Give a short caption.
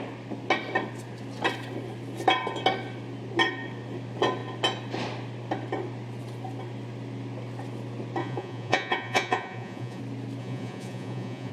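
Metal parts of a Toyota Land Cruiser front differential clinking and knocking as the two case halves are wiggled and rocked together to seat.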